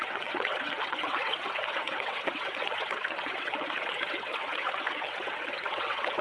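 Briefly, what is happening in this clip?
Shallow river water rushing and splashing over and between rounded rocks, a steady close-up babble and gurgle with no change in its flow.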